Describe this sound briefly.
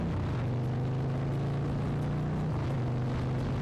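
Straight-through exhaust of a 2007 Harley-Davidson Night Train's Twin Cam 96 V-twin running loud through Vance & Hines Big Radius pipes with the baffles removed.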